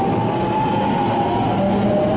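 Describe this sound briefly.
JR West electric commuter trains running at the station: a loud, steady rolling rumble of wheels on rail.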